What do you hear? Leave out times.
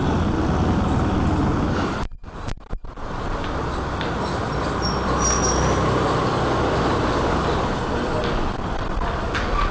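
Loud, steady rumble of a ride through a narrow street on a motorised two-wheeler, with wind buffeting the microphone. The sound cuts out briefly several times.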